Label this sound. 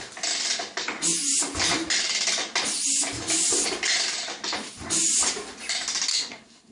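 motorcycle engine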